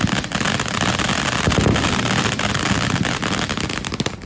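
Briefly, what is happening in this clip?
Ground fireworks going off on a beach: a dense crackling hiss of spraying sparks.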